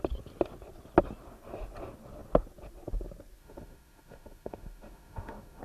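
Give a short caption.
Muffled, irregular clicks and taps over a low rumble, with a few louder knocks, as heard by a camera submerged under lake ice.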